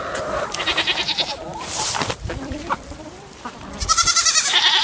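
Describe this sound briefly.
Goats bleating with a quavering, trembling voice.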